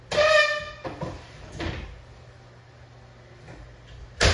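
A vinyl flooring plank being cut: a short squeaky scrape near the start, two lighter scuffs, then a sharp crack near the end.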